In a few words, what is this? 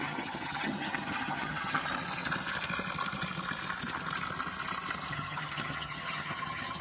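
water spout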